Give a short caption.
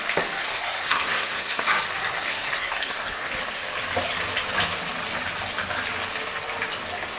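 Masala-coated fish pieces deep-frying in hot oil: a steady sizzle with scattered small crackles.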